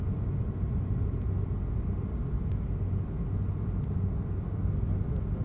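Steady engine and airflow noise inside the cabin of an Airbus A220-300 on approach, a low hum from its Pratt & Whitney PW1500G geared turbofans.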